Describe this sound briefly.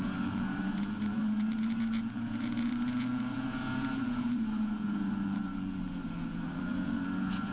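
Lada Samara rally car's engine heard from inside the cabin, pulling away from the stage start and driven hard, its note rising and dropping repeatedly as it climbs through the revs and falls back between gears and corners.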